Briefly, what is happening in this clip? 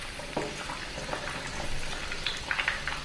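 Batter-coated cutlets deep-frying in hot oil in a kadhai over a medium flame, on their way to golden: a steady sizzle with scattered sharp pops, while a wooden spatula stirs through the oil.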